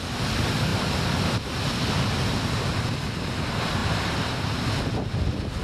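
Heavy storm surf breaking and crashing over rock ledges, a loud continuous rush of water, with strong wind buffeting the microphone.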